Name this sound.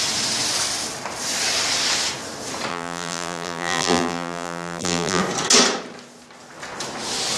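paint roller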